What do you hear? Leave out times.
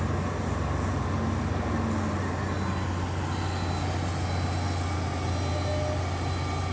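Heavy diesel earthmoving machinery running: a steady, loud low engine drone from the crawler bulldozer and dump truck working close by.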